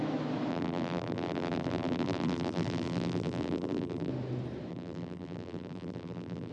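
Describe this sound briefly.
Street traffic on a busy city street.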